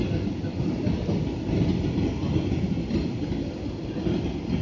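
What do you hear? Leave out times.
Jet airliner cabin noise during descent: the steady low rumble of the engines and airflow heard from a window seat.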